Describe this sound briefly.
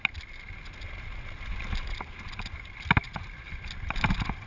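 Downhill mountain bike ridden fast over a bumpy dirt trail: tyres rolling on dirt and gravel with a low rumble, and the chain and frame rattling, with many sharp knocks over the bumps.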